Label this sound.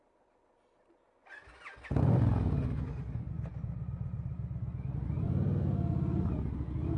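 motorcycle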